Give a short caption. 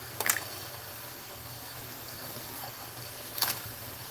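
Crabs sizzling and crackling in a wok of hot soy-sauce glaze.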